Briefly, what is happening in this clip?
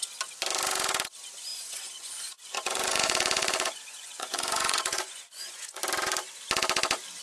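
Corded electric drill driving screws in many short runs.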